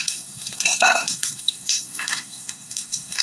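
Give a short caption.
Cumin seeds, garlic and shallots frying in oil in a stainless steel pan: a crackling sizzle with spoon clinks and scrapes against the pan.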